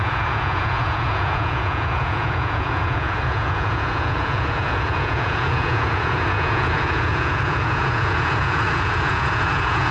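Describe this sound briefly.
Boeing 747-400 freighter's four jet engines at takeoff power during the takeoff roll, a steady loud rush that swells as the aircraft comes closer.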